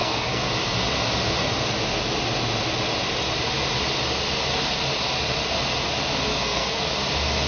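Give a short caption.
Boeing 757-200's jet engines running at taxi power, heard as a steady, even rushing whine that does not change.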